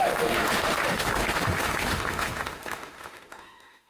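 Audience applauding, irregular hand claps that die away to nothing about three and a half seconds in.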